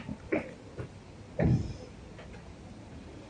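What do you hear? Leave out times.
Hungarian vizsla making a few short, quiet sounds while its foreleg is held and worked.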